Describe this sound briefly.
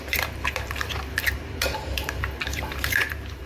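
A metal spoon stirring a thick yogurt and spice marinade in a bowl.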